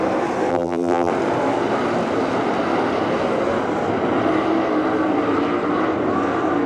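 Dirt late model race cars' V8 engines running on the track, a loud, steady engine drone with its pitch wavering slightly.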